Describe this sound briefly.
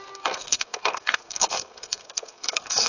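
Cordless screwdriver running in short rasping bursts as it backs screws out of a chair's wooden corner blocks.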